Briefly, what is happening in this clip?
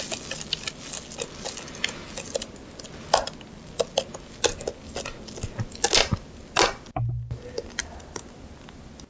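Parchment baking paper rustling and crinkling as it is handled in a plastic container, with scattered sharp clicks and taps. It comes in three bouts.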